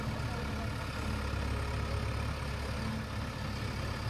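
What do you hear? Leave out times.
JCB backhoe loader's diesel engine running steadily at a constant, low engine note while its front loader holds a concrete culvert pipe.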